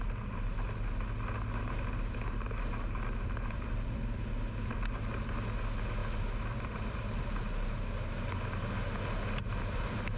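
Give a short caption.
Steady road and engine noise of a car driving, heard from inside the cabin, with a few faint ticks.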